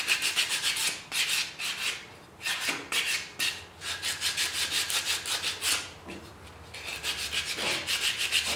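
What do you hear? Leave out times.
100-grit sandpaper rubbed by hand along a wooden knife handle in quick back-and-forth scraping strokes, with a couple of short pauses. It is coarse sanding to take off machining marks and round the handle's edges.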